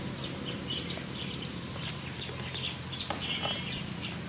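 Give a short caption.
A fish flapping and thrashing in a cast net while hands rustle the mesh to work it free, making a run of irregular slaps and clicks. Short bird calls sound in the background at scattered moments.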